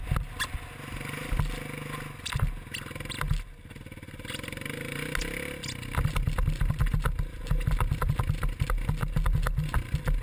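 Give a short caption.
Dirt bike engine running and revving as it is ridden over a rough dirt motocross track, heard through an action camera mounted on the rider or bike.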